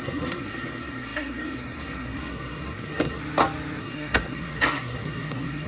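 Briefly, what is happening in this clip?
Steady low mechanical hum of commercial kitchen equipment.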